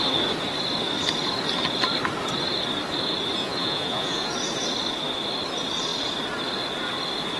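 Insect chirping at night, cricket-like: a faint, high-pitched chirp repeated evenly about twice a second over a soft hiss.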